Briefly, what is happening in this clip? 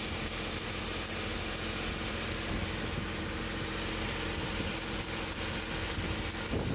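Stick (SMAW) welding arc crackling and hissing steadily while running a fill pass on a 4-inch steel pipe, over the steady hum of an engine running.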